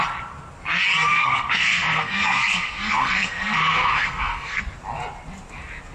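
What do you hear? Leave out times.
Sanhuang hen calling on the nest as she lays.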